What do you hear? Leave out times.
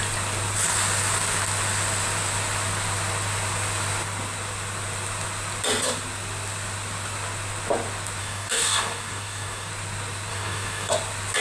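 Metal wok spatula scraping and clanking against a carbon-steel wok as rice vermicelli is stir-fried with cabbage and egg, over a steady sizzle of frying.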